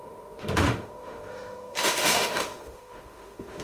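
A sharp knock about a second in, like a cabinet door or the plug going home. A second later comes a short hiss with a few faint clicks: the startup noises of a BioBidet Discovery DLS bidet seat as it first gets power.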